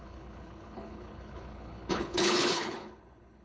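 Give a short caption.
New Holland TD5040 tractor's diesel engine idling steadily.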